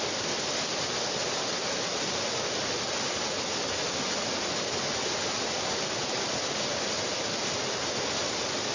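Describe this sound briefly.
Small waterfall pouring over a ledge and splashing steadily into a pool below.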